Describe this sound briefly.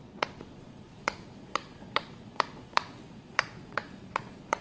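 Silicone pop-it fidget toy bubbles pressed in one after another by a finger, each giving a sharp little pop.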